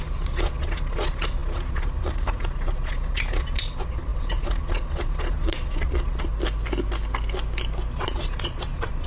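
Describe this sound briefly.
Close-miked biting and crunching into a whole soy-marinated shrimp, shell and flesh, with wet chewing between the crunches.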